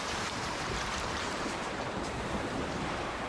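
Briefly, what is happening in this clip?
Water rushing and splashing as a Ford pickup truck fords a shallow rocky river, with the flowing current loud and close to the microphone.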